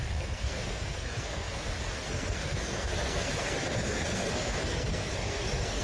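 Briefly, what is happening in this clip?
Ocean surf washing steadily onto the beach.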